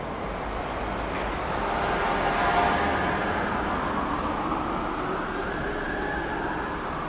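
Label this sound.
phone ringtone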